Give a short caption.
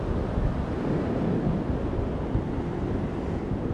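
Small waves washing up and draining back on a sandy shore.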